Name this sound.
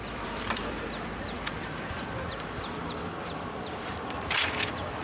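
sticks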